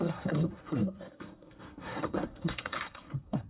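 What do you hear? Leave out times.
Lotus Esprit headlight pod being worked loose and moved by hand, giving a dense run of knocks and rattles.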